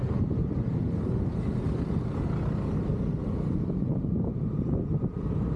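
Motor scooter riding along a road: a steady low mix of engine and road noise with wind on the microphone.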